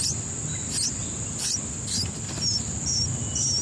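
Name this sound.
bird chicks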